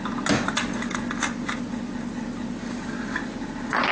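Sharp metallic clicks and a knock about half a second in from hand work on an old angle valve on a water supply pipe. Near the end a loud rushing hiss starts suddenly: water spraying out as the old fitting gives way.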